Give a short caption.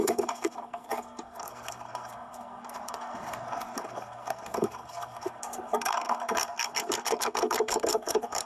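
Small hand tools clicking and rattling against the ammeter's terminal studs as crimped wire terminals are fitted and the nuts tightened.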